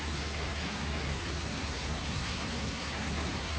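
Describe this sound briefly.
Heavy tropical-storm rain driven by strong wind: a steady, dense hiss of downpour with a low, fluctuating rumble beneath it.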